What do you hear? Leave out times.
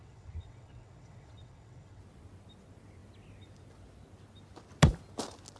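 A hard kick.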